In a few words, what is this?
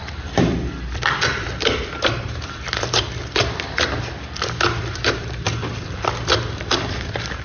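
slime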